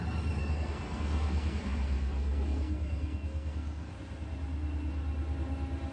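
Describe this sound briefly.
A DSB ME-class diesel locomotive hauling double-deck coaches draws into the platform. Its deep rumble grows louder as it comes closer and passes.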